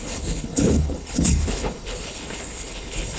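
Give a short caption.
Tailor's shears cutting into cloth on a cutting table: a scattering of sharp snips and dull knocks.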